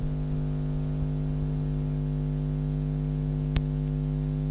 Sound effects > Objects / House appliances
Electromagnetic Field Recording of Polytone Mini-Brute Guitar Amplifier
Electromagnetic field recording of a Polytone Mini-Brute Guitar amplifier. You can clearly hear the switch turning it on at the beginning. Electromagnetic Field Capture: Electrovision Telephone Pickup Coil AR71814 Audio Recorder: Zoom H1essential
field, coil, magnetic, guitar, amplifier, field-recording, electrical, noise